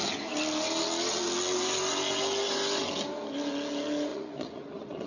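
Street-racing cars running at full throttle down the road away from the listener, their engine note holding a steady pitch while it fades into the distance.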